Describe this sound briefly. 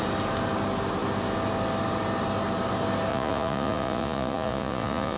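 Steady hum of running industrial machinery in a robot-served CNC machining cell, with several steady tones layered in the noise.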